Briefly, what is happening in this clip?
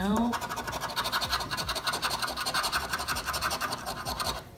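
A coin scraping the latex coating off a scratch-off lottery ticket in rapid back-and-forth strokes, with a few sharp taps of the coin in between.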